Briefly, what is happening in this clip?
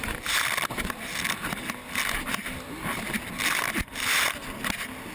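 Yamaha WaveRunner jet ski running at speed across choppy sea: a loud, uneven rush of wind and water spray with the engine underneath, and repeated knocks as the hull hits the waves.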